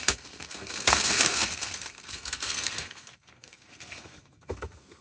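Shiny wrapping paper being crumpled and pulled off a gift box: a dense crackling rustle, loudest about a second in, that dies away after about three seconds. A few light knocks follow near the end as the cardboard shoebox is handled.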